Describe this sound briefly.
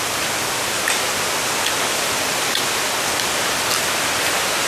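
Eating sounds of roasted duck being chewed and picked apart by hand: about eight short, sharp clicks at irregular spacing.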